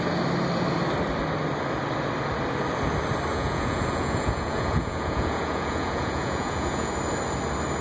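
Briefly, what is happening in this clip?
Crane truck's engine running steadily, powering the boom as it holds a rooftop HVAC unit in place.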